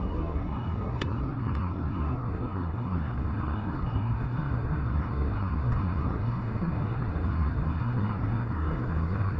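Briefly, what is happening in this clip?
Steady outdoor traffic rumble and wind on the microphone, with a vehicle reversing alarm beeping at an even pace.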